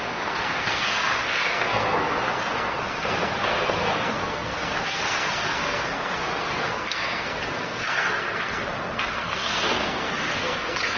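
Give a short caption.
Ice hockey play: skates scraping and carving on the ice, with a few sharp clacks of sticks and puck against the boards, over indistinct shouting and chatter in the rink.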